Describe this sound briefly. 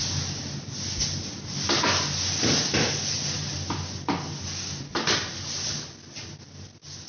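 Kitchen handling sounds from things being moved about on a counter.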